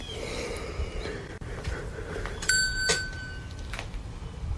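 A single bright metallic ring, like a small bell, struck a little under three seconds in and fading away within about a second.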